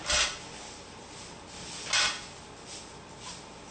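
Two short knocks, about two seconds apart, from a new floor lamp and its cardboard box being handled during unpacking; the second is the louder.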